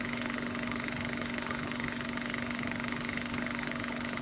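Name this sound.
machine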